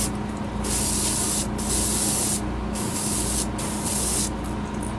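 Airbrush spraying paint onto a lure in about five short bursts of air hiss with brief pauses between, the last stopping near the end.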